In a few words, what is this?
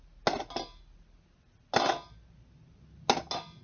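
coins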